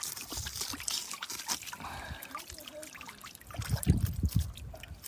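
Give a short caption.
A fillet knife slicing and scraping through a fish's skin and scales as it is filleted: a wet crackle of many small clicks.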